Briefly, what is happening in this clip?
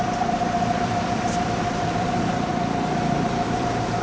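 A boat's inboard engine running steadily while under way, a low drone with a constant high whine over it.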